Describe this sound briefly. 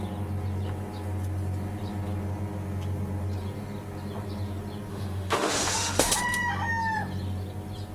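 Chickens in a barn: faint short clucks over a steady low hum.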